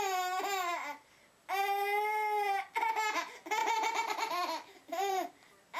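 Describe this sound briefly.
Baby laughing in a string of high-pitched squealing bursts.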